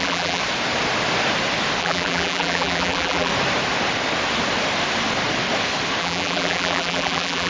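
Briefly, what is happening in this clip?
Fast whitewater of the Eisbach's standing surf wave rushing and churning: a loud, steady wash of water noise.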